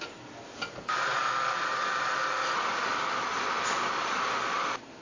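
Electric food processor's motor running with a loud, steady whine, switched on about half a second in and cutting off sharply near the end, after a few light clicks.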